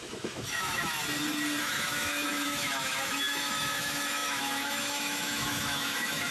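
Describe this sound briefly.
A small handheld power tool buzzing steadily on a ceramic floor tile, its pitch shifting as it works.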